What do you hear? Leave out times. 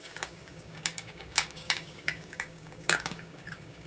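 Kittens eating dry kibble from a plastic bowl: quick, irregular crunching and clicking as they chew and pick up the pieces.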